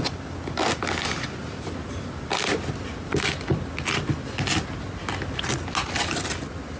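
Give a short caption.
Hands squishing floam slime, its foam beads crackling and clicking. After a short break, a crunchy crust slime is pressed and peeled, its dry crust crackling.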